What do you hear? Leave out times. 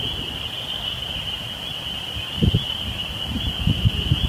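A steady, high-pitched chorus of small calling animals.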